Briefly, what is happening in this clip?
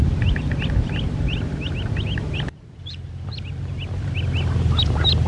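Ducklings peeping.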